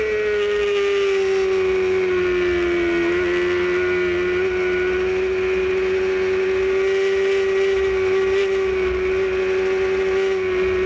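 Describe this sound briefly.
Motorcycle engine running at high revs while riding, a steady pitched note that sags slightly.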